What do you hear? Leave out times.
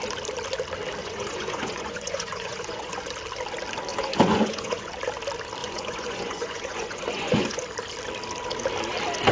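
Shallow rocky stream trickling steadily while an Axial SCX10 II RC crawler drives through the water, with a handful of short sharp knocks as its tyres and chassis strike the stones.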